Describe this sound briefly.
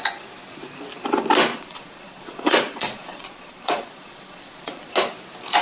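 Scissors snipping sewing threads: about a dozen sharp, separate snips and clicks at irregular intervals, with light handling of cloth between them.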